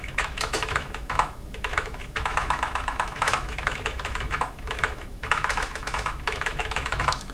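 Fast typing on a computer keyboard: quick runs of key clicks with short pauses between them, stopping shortly before the end.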